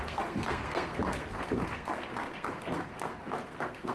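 Audience applauding, the clapping slowly thinning out toward the end.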